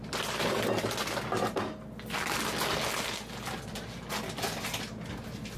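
Plastic bag of shredded cheese being handled, crinkling and crackling irregularly, with two sharper crackles about one and nearly one and a half seconds in.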